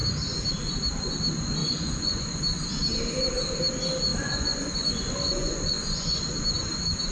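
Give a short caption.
Rainforest ambience.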